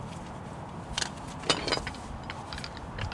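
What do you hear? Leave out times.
A handful of brief scrapes and clicks from tools being handled by someone lying under a van, over a steady low background hiss.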